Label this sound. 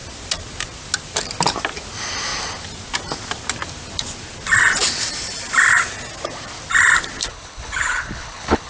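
woodpecker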